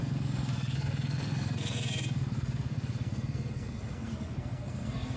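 Massey Ferguson 1035 DI tractor's three-cylinder diesel engine idling steadily, with a brief hiss about one and a half seconds in.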